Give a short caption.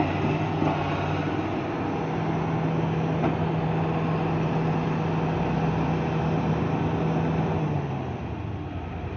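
XCMG XE370CA crawler excavator's diesel engine running steadily under working load.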